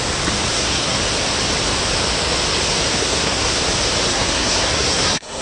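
Steady rush of falling water from a forest waterfall and its stream, an even hiss with no pauses. It breaks off for an instant near the end, where the recording cuts.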